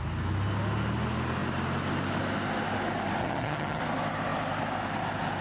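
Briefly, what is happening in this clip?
A Toyota pickup's engine revs up suddenly and is held at a steady high pitch under load as the truck crawls up over a rock ledge, with tire and rock noise beneath it.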